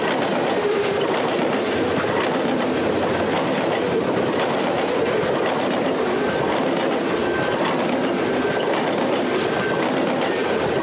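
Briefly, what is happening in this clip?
Covered hopper cars of a long freight grain train rolling past at close range: a steady, loud rumble and clatter of steel wheels on the rails, with a faint high tone now and then.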